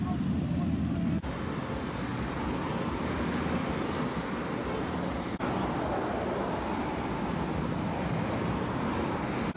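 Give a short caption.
Several motorcycle engines running in a column, with voices of people around them. The sound changes abruptly several times.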